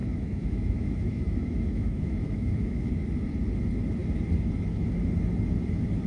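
Cabin noise of a Boeing 737-900ER taxiing, with its engines at idle and a steady low rumble and a faint, steady high whine.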